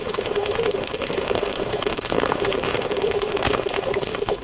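Cloth rubbing and wiping on a wagon wheel's metal hub, with a few sharp clicks and knocks, over a steady hum.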